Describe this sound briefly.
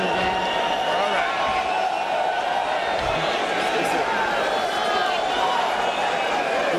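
Arena crowd noise between rounds of a boxing match: many indistinct voices talking at once, steady throughout, with a few sharp clicks late on.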